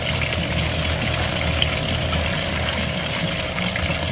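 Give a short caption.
Small pond fountain jet splashing steadily onto the water surface, with a faint steady hum underneath.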